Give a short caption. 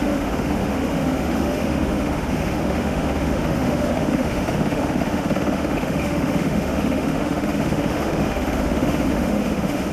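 Helicopter running close by.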